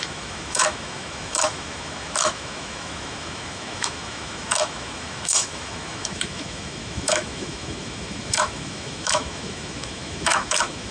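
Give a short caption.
Slime being kneaded and pressed by fingers, giving short sharp clicks and pops as trapped air pockets burst.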